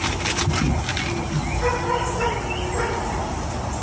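A dog barking in the distance, a run of short, repeated barks from about two seconds in. About a second in there is one brief louder sound close by.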